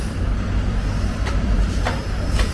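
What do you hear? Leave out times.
A steady low machinery rumble, with scattered clicks, knocks and a few short scraping hisses from knives working on a whole bluefin tuna.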